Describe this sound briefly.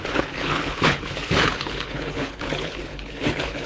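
Plastic packaging crinkling and rustling as a clothing parcel is torn open and unwrapped by hand.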